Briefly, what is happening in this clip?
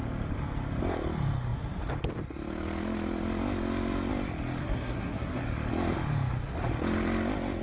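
Dirt bike engine revving up and down as it is ridden along a dirt track, its pitch rising and falling again and again with throttle and gear changes.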